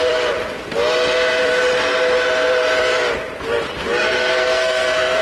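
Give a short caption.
Passenger cars rolling past on jointed rail, their wheels clicking over the rail joints.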